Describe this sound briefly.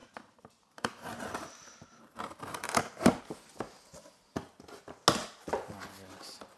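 Cardboard box being cut and pulled open by hand: a blade slicing through tape and cardboard, with flaps scraping and packing rustling in irregular sharp tears and clicks.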